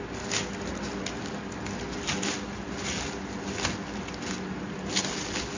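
Plastic cling film crinkling and rustling in irregular crackles as it is pulled open and peeled off a frozen food wrapped around wooden skewers.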